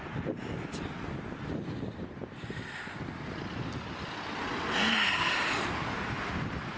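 Road traffic passing on a busy street, with one car going by close and loudest a little past halfway.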